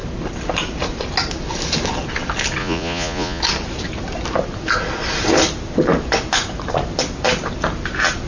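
Close-miked eating of naengmyeon cold buckwheat noodles: chewing with many short wet clicks, and drinking broth straight from a stainless steel bowl in the second half.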